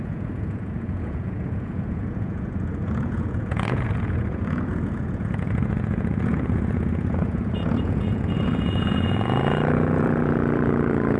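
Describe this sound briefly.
Motorcycles running on a mass group ride, a steady engine and road noise throughout.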